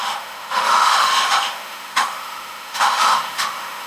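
Several short bursts of mechanical clicking and rattling, with a sharp single click about two seconds in and the loudest burst about three seconds in, over a faint steady hum.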